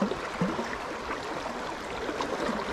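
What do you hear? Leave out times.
Shallow river running over a stony bed: a steady rush of water.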